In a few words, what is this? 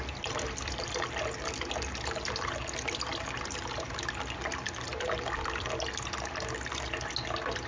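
simmering sauce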